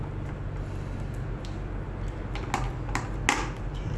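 Sharp plastic clicks as AA batteries are pressed into the battery compartment of a Hach DR900 portable colorimeter: four clicks in the second half, the loudest about three and a half seconds in.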